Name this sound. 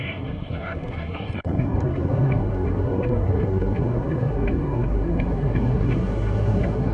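car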